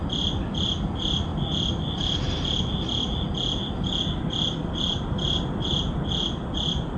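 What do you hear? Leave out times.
Crickets chirping at night in a steady, even rhythm of high chirps.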